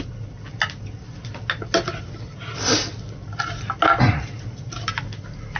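Aluminium pot of udon knocking on a wooden cutting board as it is set down and lifted, with chopsticks clinking and scraping against the pot as the noodles are stirred: a few sharp knocks, the loudest about two-thirds of the way through.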